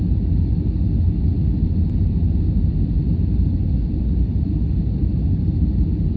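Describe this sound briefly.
Airliner cabin noise during descent: a steady low rumble of engines and airflow heard from inside the cabin, with a thin steady high hiss above it.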